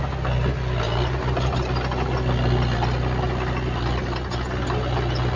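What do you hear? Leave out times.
Komatsu bulldozer's diesel engine running steadily under load, with frequent clanks and rattles.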